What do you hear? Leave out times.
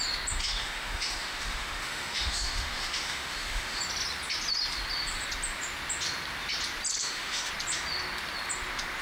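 Small birds calling.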